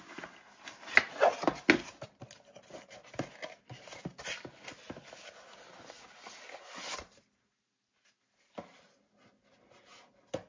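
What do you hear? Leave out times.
Cardboard packaging being handled: a paper tray scraped and slid out of its box sleeve, with a quick run of rustles, scrapes and sharp taps.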